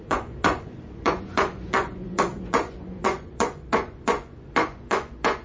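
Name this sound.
mallet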